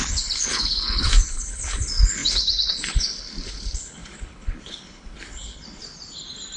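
Footsteps walking away along a wet stony dirt path, fading out about halfway through. Small birds sing throughout, with quick high trills of repeated notes.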